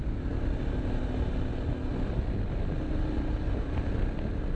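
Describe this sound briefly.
Motorcycle engine running steadily at highway cruising speed, with a heavy low rumble of wind on the microphone.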